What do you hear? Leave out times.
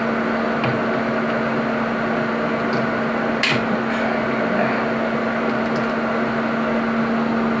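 A steady electrical machine hum.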